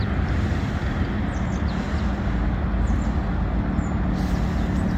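Steady low rumble of distant road traffic across the water, with a few faint, short high bird chirps.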